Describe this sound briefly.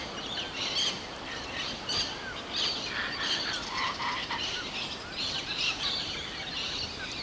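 A chorus of frogs and birds calling continuously.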